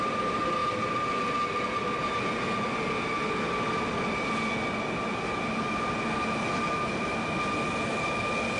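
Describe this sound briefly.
Koleje Śląskie electric multiple unit arriving at a station platform.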